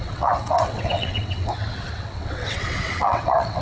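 Two pairs of short, quick sniffs: a person smelling wisteria blossoms up close.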